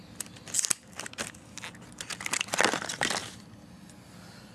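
Stiff plastic blister packaging crackling and crinkling as it is pried open and a light bulb is worked out of it: a run of irregular crackles and clicks, loudest about two and a half to three and a half seconds in.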